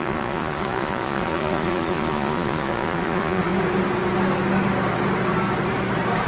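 Steady ventilation hum and hiss, with a low droning tone under an even rush of air.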